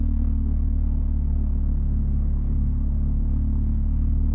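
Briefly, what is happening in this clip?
BMW R1250 GS boxer-twin engine running on the road.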